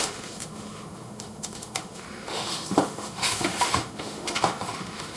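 Scattered light plastic clicks and handling noise as a USB cable is plugged into a small plastic block charger.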